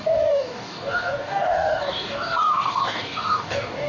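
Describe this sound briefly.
Caged doves, a spotted dove among them, cooing over and over in short repeated phrases, with a higher coo answering now and then. Small birds chirp thinly above them.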